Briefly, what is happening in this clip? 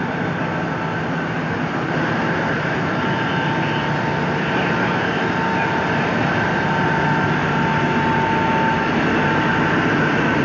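Alsthom diesel-electric locomotive running steadily with a steady whine as it hauls a passenger train slowly past.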